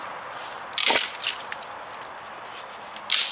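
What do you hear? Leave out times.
Dead sticks cracking and snapping as they are levered one-handed in the fork of a tree. A series of sharp wooden cracks.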